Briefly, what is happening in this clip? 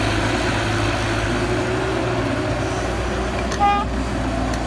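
CAT 312B hydraulic excavator's diesel engine running steadily while it digs and loads soil.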